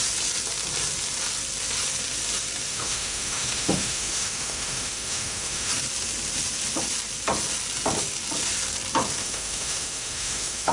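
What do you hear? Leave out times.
Grated pumpkin, carrot and onion frying in oil in a pan with a steady sizzle.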